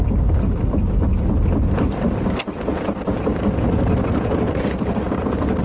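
Loud, steady rumbling road and vehicle noise heard inside a car cabin, with a brief break about two seconds in.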